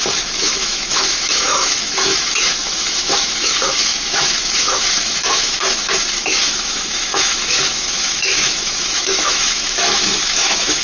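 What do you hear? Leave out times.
Rice being stir-fried in a wok with a metal spatula: a steady sizzle with frequent sharp scrapes and clacks of the spatula against the pan.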